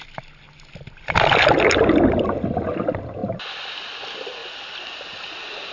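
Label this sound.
underwater ambience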